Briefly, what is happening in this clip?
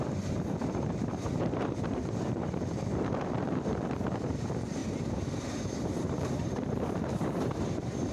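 Passenger train running at speed behind an HGMU-30 diesel locomotive: a steady rumble of the engine and wheels on the track under wind buffeting the microphone.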